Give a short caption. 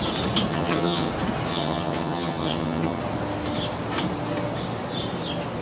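A handful of sharp metal clicks and clinks at irregular moments as a metal ash catcher ring is pushed down and worked into place on a kettle grill's bowl, its tabs seating into the leg holders.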